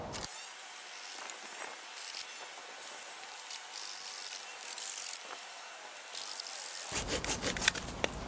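Folding hand saw cutting through a wooden branch with steady rasping strokes, then a few sharp knocks near the end.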